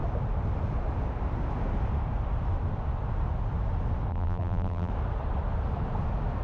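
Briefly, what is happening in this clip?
Steady low rumble of road and wind noise from a car driving at speed.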